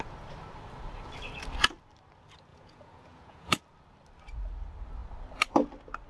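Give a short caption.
Machete blade chopping at a sugarcane stalk: a series of sharp, irregularly spaced strikes.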